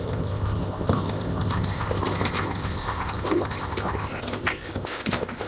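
MotorGuide Xi3 electric trolling motor on a kayak's bow running, a steady low hum with water churning, fading out about three and a half seconds in.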